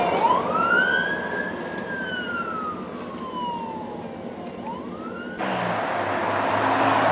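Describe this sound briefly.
Fire tanker truck's siren wailing.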